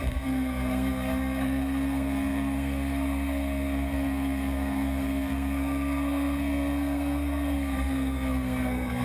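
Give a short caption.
BMW S1000RR inline-four engine pulling at fairly steady revs while riding, heard from the bike itself.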